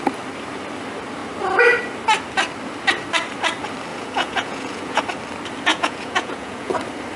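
Siamese cat meowing: the tail of one call right at the start and a short meow about one and a half seconds in. After it comes a run of irregular sharp clicks, two or three a second, for about five seconds.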